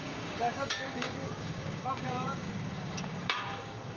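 Metal spatula scraping and tapping across a large flat tawa as chicken pieces in gravy sizzle on it, with a few sharp clinks of the spatula against the pan.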